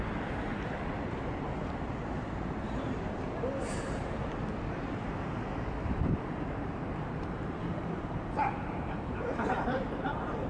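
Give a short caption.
Steady outdoor urban background noise, mostly a low rumble.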